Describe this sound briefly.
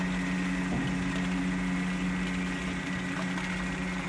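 Paper pulper's rotor running steadily, churning and breaking up paper pulp at 12% consistency, with a steady motor hum under a hiss.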